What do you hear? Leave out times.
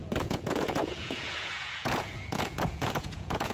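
Fireworks display: aerial shells bursting in a rapid, irregular barrage of bangs.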